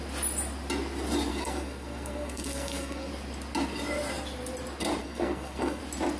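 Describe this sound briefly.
Spatula scraping and tapping on a non-stick dosa pan while a dosa is loosened and folded, a string of clinks and knocks.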